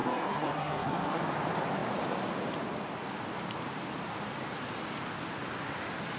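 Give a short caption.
A motor running steadily: an engine-like low hum under a constant hiss.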